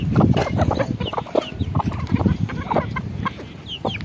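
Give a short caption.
A flock of domestic hens and roosters clucking continuously while foraging, with many short overlapping calls.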